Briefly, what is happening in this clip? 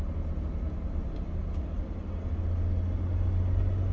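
A car driving on a road, heard from inside the cabin: a steady low rumble of engine and tyres.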